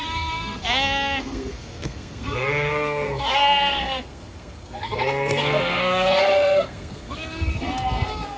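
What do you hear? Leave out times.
Zwartbles sheep bleating: about five long, quavering bleats one after another, with short pauses between them.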